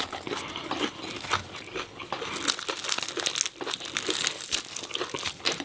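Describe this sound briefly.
Close-up chewing of crispy fried chicken and fried fish.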